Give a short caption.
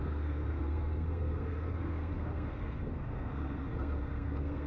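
Motorcycle being ridden at steady speed: engine running with a steady low drone under a dense rush of road and wind noise.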